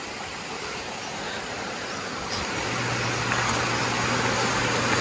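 A motor vehicle's engine running nearby and slowly growing louder, with a steady low hum setting in about halfway through.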